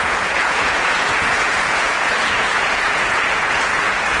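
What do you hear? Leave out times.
Audience applauding, starting suddenly and holding steady.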